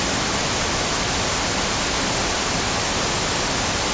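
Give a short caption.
TV static: a steady, even hiss of white noise, brighter toward the high end, with no change in level.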